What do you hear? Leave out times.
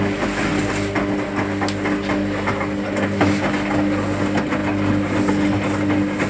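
Hotpoint WMA 30 washing machine tumbling its drum on the final rinse.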